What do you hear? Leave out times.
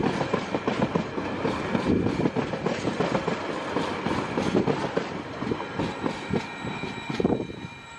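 Container-laden flat wagons of a TasRail freight train rolling past, their wheels clicking over the rail joints in a rapid clickety-clack under a thin, high, steady ringing.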